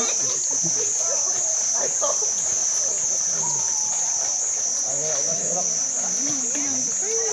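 A steady, high-pitched insect drone that pulses evenly a couple of times a second, with faint distant voices beneath it.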